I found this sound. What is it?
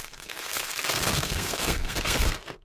A crumpled up piece of paper being flattened back out again.
paper, wastepaper, scrunched, crumpled, ball